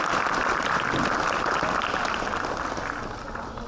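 Audience applause: many hands clapping, loudest at first and dying away over a few seconds.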